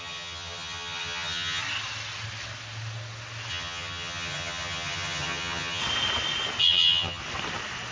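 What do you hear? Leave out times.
Street traffic heard while riding on a two-wheeler: steady engine and road noise with short vehicle horn toots.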